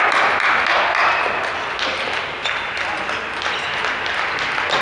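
Scattered clapping with sharp clicks dies away in the first second or so. After that comes the steady hum of a sports hall, with a few light clicks of table-tennis balls.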